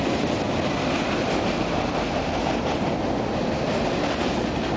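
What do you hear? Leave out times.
A CN freight train's tank cars and boxcars rolling past at close range: a steady rumble with the clatter of wheels over the rails.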